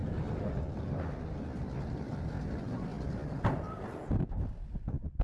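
Incredicoaster steel roller coaster train rumbling along its track on a test run, with a few sharp clacks toward the end.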